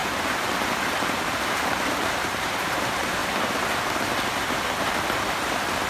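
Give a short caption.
Steady rain falling on palm and banana leaves, an even hiss that does not let up.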